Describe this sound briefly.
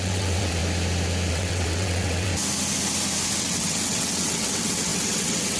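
Dry shelled corn pouring from a grain wagon's door into the hopper of a PTO-driven 8-inch auger: a steady rushing hiss over the hum of the tractor engine running the auger.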